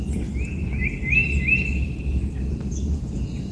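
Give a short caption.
Dawn chorus of wild birds: quick runs of repeated high chirping notes, one after another, over a steady low background rumble.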